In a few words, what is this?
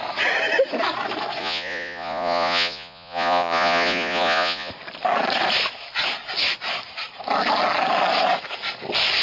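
dog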